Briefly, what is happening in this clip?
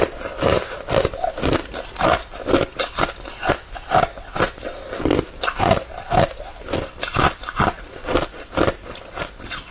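Biting and crunching into a chunk of soft, snowy ice, with many crisp crunches in quick succession throughout.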